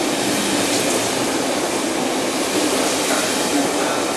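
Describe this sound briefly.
KTT double-deck passenger coaches running past a station platform at speed: a steady rumble of wheels on rail with a low hum and a few faint clicks.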